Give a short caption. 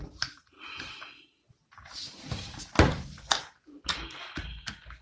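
Small clicks, scrapes and rustles of a screwdriver and gloved hands working at an airsoft rifle's lower receiver to remove the magazine release screw. A few dull thumps from people walking around upstairs.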